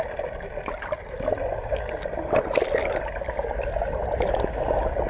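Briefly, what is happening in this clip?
Underwater sound through a submerged action camera.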